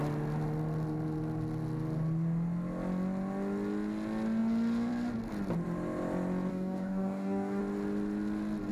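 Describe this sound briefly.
Renault Clio 172's 2.0-litre four-cylinder engine at high revs on track, heard from inside the cabin.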